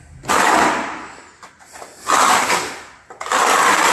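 Steel plastering trowel scraping wet mortar across a wall over fibreglass mesh: three long sweeping strokes about a second and a half apart.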